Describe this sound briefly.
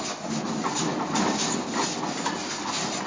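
Iron karahi blank spinning on a metal-spinning machine, with steel rollers pressed against its face: a steady metal-on-metal grinding rasp broken by many sharp clicks and scrapes.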